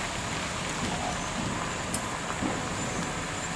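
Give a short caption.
Construction-site ambience.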